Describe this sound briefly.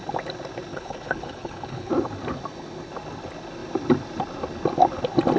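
A scuba diver breathing through a regulator underwater.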